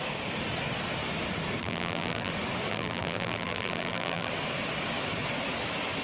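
Steady rushing roar of a rockslide, with rock and debris pouring down a mountainside.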